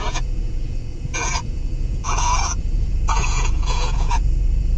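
Ghost box (spirit box) radio sweep giving choppy short bursts of static and broadcast fragments every second or so, with gaps of hiss between.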